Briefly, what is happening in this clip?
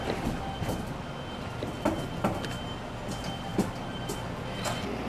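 Claw machine in play.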